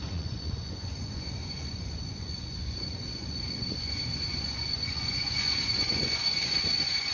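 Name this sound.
train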